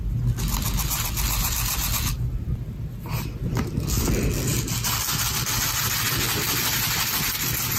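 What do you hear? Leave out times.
Small scent-booster beads shaken out of a plastic bottle onto carpet.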